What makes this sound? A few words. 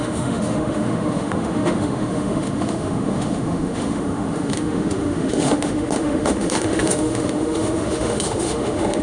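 snow crunching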